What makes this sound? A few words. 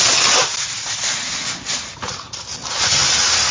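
aluminum foil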